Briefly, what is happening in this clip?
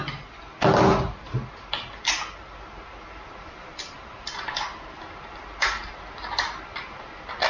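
Handheld camcorder being handled as something is pushed into it.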